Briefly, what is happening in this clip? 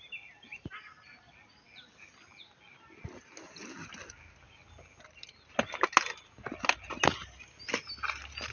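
Outdoor field ambience: small birds chirping repeatedly.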